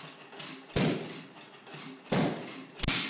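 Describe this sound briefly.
Single-cylinder Bentall Kangaroo stationary engine running and firing unevenly.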